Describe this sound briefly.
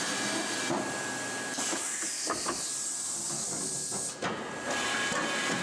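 Matsuura RA-1 CNC vertical machining center running through its cycle: a steady machine hiss and whir, broken several times by sudden stops, starts and clunks.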